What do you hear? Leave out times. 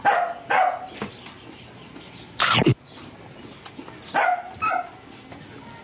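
People eating crispy fried pork by hand: several sharp, loud crunches and smacks of biting and tearing the meat. Between them come many short, high-pitched yips and whines from an animal.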